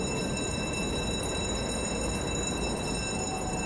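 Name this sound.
vehicle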